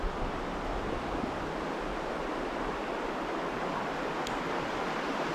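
River Dane running over a rocky bed: a steady rush of water that grows slightly louder as it goes.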